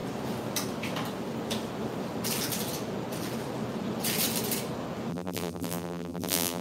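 Metal palette knife scraping and spreading printing ink on a glass slab in short strokes, one every second or so, with a longer scrape about three and a half seconds in as ink is scooped off aluminium foil. A steady low room hum lies underneath.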